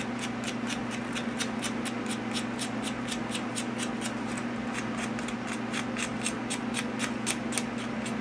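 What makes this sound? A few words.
knife scraping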